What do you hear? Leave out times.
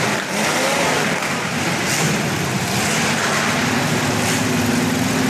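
Several demolition derby cars' engines idling and revving together, revs rising and falling now and then.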